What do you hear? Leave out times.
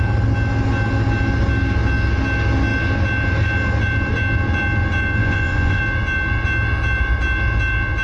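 Railroad grade-crossing bells ringing steadily over the low rumble of a passing freight train's rear diesel locomotive.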